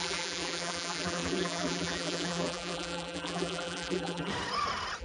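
Running creek water with splashing, a steady rushing hiss that drops away suddenly about four and a half seconds in.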